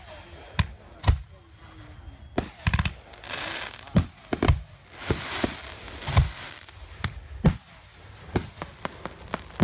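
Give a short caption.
Aerial fireworks shells going off one after another: a string of sharp bangs, some close together.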